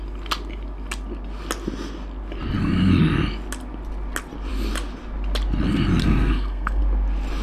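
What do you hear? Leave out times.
A toothless man chewing a tough slice of grilled pork belly with his gums.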